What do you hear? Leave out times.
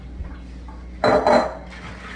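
Glass mixing bowl and kitchenware clattering: two light knocks.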